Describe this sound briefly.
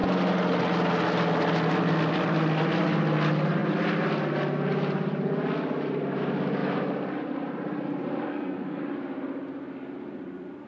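Douglas C-47 Dakota's twin Pratt & Whitney R-1830 radial engines and propellers in a low flypast.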